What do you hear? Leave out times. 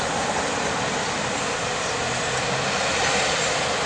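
Tram passing on street rails.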